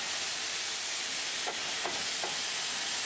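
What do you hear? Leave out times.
A rail head treatment train passing, its high-pressure water jets hissing loudly as they blast the railhead clean, over the wagons' wheels clattering on the track.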